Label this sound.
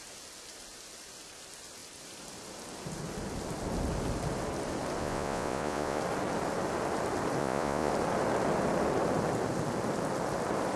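thunderstorm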